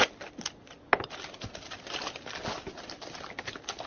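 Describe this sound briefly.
Plastic packaging crinkling and rustling as glass mason jars are unwrapped by hand, with scattered sharp knocks throughout.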